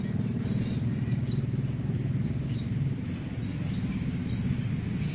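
Outdoor yard ambience: a steady high insect drone with scattered short chirps of small birds over a low steady hum. The rooster itself does not crow.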